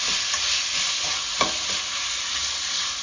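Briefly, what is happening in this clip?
Diced carrots and onions sizzling in hot oil in a stainless steel pan.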